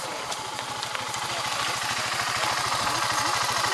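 Enduro dirt bike engine running at low revs, with an even pulse, growing louder as the bike rides up at walking pace and slows to a stop close by.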